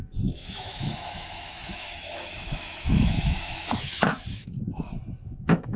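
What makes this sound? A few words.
aerosol spray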